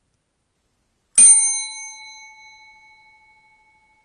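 A single bell chime struck once about one and a half seconds in, its clear metallic ring fading away over the next two seconds.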